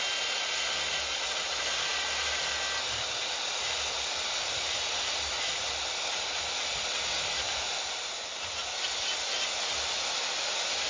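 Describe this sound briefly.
A few light clicks and knocks.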